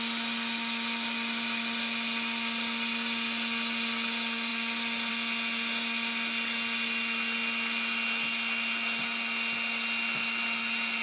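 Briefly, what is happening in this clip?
Battery-powered Meccano electric motor running at a steady speed, driving its Meccano gear train as it turns a sectioned toy steam engine. It gives a constant hum, with a busy high-pitched whine of meshing gears over it.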